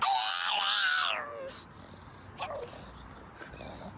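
A pug letting out a loud, high-pitched yowling cry lasting over a second, pitch bending up and down, then a shorter cry a little past the middle.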